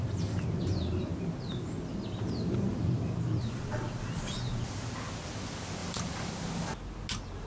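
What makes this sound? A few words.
handling noise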